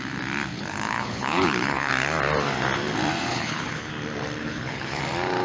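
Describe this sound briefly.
Motocross dirt bike engines revving hard, pitch climbing and falling over and over as they accelerate, shift and back off through the turns, with the sound changing abruptly several times.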